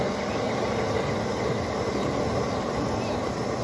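G-scale model train passenger cars rolling along the garden track, a steady even rumble of wheels on rail, with a faint insect drone behind it.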